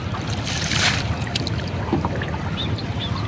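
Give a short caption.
Birds calling in short chirps over a steady low rumble.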